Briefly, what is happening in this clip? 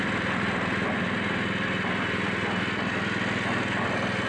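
Honda GX160 single-cylinder four-stroke engine running steadily at a constant speed, driving a concrete mixer through its belt and pulley.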